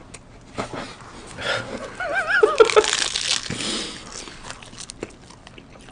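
Plastic film wrappers of convenience-store triangle kimbap crinkling and tearing as they are pulled open, in small rustles and clicks. About two and a half seconds in, a man lets out a loud, wavering vocal sound lasting about a second.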